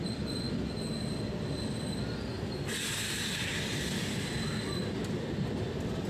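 Passenger train running, heard from inside a coach: a steady low rumble of the wheels on the track, with a loud hiss joining suddenly about two and a half seconds in.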